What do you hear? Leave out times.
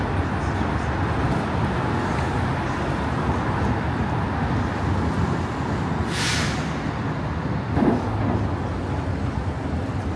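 City street traffic noise, steady.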